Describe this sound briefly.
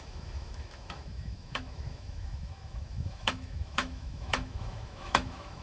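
Tool strikes knocking on a split-bamboo floor.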